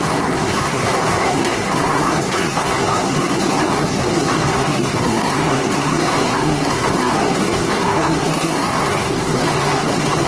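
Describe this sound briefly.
Orbital coil wrapping machine running, its ring turning through a steel strand coil to wrap it in film, over a steady loud factory machinery din.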